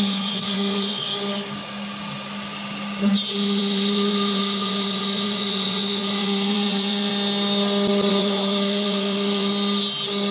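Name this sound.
CNC router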